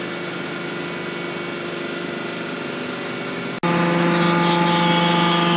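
Hydraulic waste-paper baler running, a steady machine hum from its hydraulic pump and motor. The sound breaks off for an instant about three and a half seconds in, then comes back louder and closer, with a faint higher whine.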